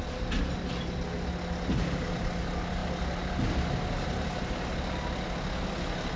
Praha-Vršovice railway station (Nádraží Praha-Vršovice) is a railway station located in Prague 4 at the edge of Vršovice and Nusle districts, The station is located on the main line from Praha hlavní nádraží to České Budějovice, and the local line to Dobříš and Čerčany via Vrané nad Vltavou. This is the area under the Bohdalec hill with locomotive depo and turntable.
Binaural recording
17 July 2013, 16:08